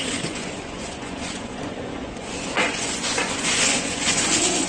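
Plastic glove crinkling and a cloth rag rubbing as gloved hands wipe ink away, with scattered small ticks and one sharp click a little under three seconds in.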